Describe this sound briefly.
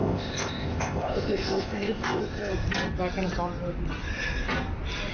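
Indistinct voices of people talking nearby, with three sharp clicks.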